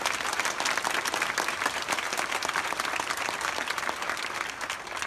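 A crowd of football supporters applauding: dense clapping that breaks out suddenly and dies down near the end.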